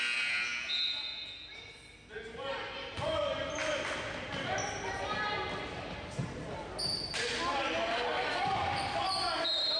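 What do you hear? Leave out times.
Basketball dribbled and bounced on a hardwood gym floor during a game, with shouting voices of players and spectators echoing in a large hall.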